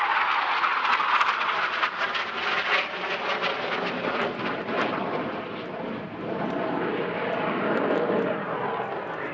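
Steady jet noise from a BAE Hawk T.Mk.1 trainer's Adour turbofan as it flies its display. The sound shifts deeper over the second half.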